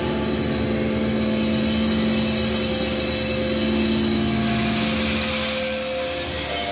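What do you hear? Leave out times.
A thrash metal band playing loud and live.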